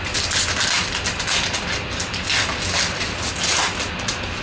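Foil trading-card pack wrapper crinkling and tearing as it is ripped open and the cards pulled out: an irregular run of sharp crackles.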